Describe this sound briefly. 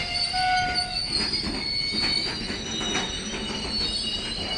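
Loaded open freight wagons rolling past, their wheels clacking over the rail joints.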